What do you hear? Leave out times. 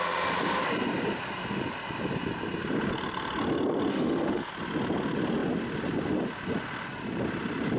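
Kubota tractor's diesel engine running under heavy load, its revs and loudness rising and falling unevenly as the tractor is stuck in deep mud with a loaded sled of rice sacks.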